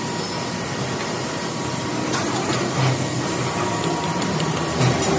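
Hand chain hoist lifting a large cast-steel gear: a few metallic chain clinks and knocks over a steady mechanical noise of workshop machinery.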